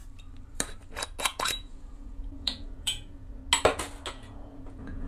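A green glass soju bottle being handled: a sharp crack as the cap is twisted open, then a run of glass clinks and taps. From about four seconds in, soju pours steadily from the bottle into a small glass.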